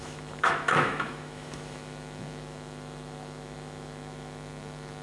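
Steady electrical mains hum. About a second in come two short knocks with a rustle, which are the loudest sounds.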